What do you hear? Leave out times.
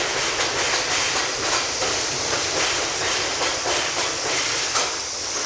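New York City Subway R62A train pulling into an elevated station, its steel wheels clattering over the rail joints.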